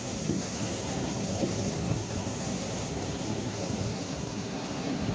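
Rough, storm-driven Black Sea surf breaking and washing up on a sandy beach in a steady roar, with wind rumbling on the microphone.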